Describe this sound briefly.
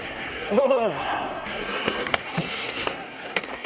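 Ice hockey skate blades scraping and gliding on the rink ice.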